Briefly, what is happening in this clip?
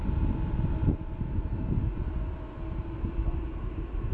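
Boeing 777-200ER's Pratt & Whitney PW4000-series turbofans running at idle while the airliner taxis, giving a steady low rumble with a steady whine on top.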